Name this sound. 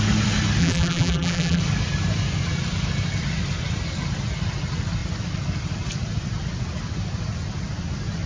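vehicle engine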